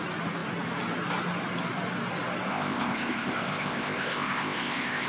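Steady outdoor background noise: an even hiss with a faint low hum underneath and no distinct events.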